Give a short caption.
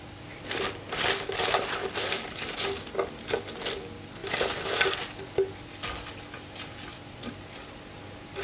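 Crisp fried potato fries being laid by hand into a glass baking dish.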